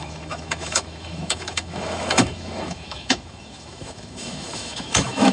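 Sharp clicks and knocks of handling inside a camper van: latches, drawers and the lid of a Waeco portable fridge, the loudest click a little before the end as the fridge lid is opened. Under them a low steady hum fades out about two-thirds of the way through.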